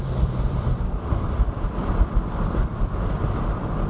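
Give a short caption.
Mercedes-Benz W204 C-Class V6 engine running under way, its steady hum shifting in pitch in steps a few times, over wind and road noise.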